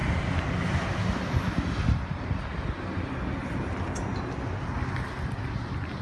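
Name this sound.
vehicle noise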